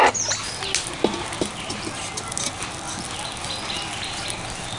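Knife chopping green beans on a cutting board: one loud chop right at the start, then a few lighter knocks over the next second and a half, followed by faint ticking.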